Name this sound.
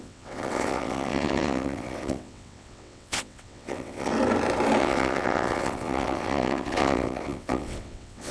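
marking tool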